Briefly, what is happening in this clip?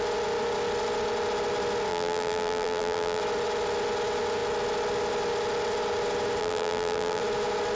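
iFlight XL7 FPV quadcopter's electric motors and propellers whining at a steady pitch over a constant hiss of airflow, as picked up by the onboard camera.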